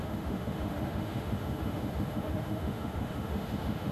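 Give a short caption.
Large sawmill band saw running steadily, its motor, belt drive and blade making a loud, fast rattling rhythm while a log is pushed into the blade.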